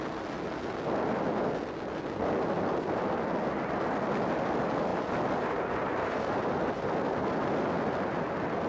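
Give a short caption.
Wind rushing over the microphone of a camera on a moving motorcycle, mixed with the bike's engine and road noise as it rides at speed.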